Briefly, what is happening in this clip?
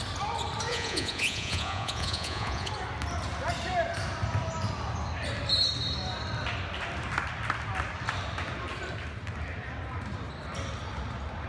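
Gym sounds of a basketball game: a ball bouncing on the hardwood court, with players and spectators shouting in an echoing gym.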